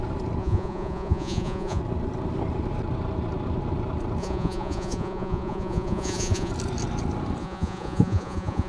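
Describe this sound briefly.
Honda 30 hp four-stroke outboard running steadily at trolling speed, a continuous hum.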